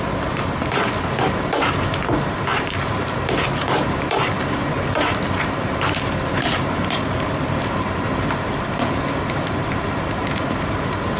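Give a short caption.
Plastic chopsticks stirring and lifting wet instant noodles in a paper cup: faint, irregular clicks and taps against the cup with soft wet squishes.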